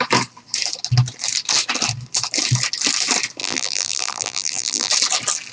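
Plastic shrink wrap on a hockey card pack crinkling and tearing in irregular crackles as the pack is torn open by hand, fading out near the end.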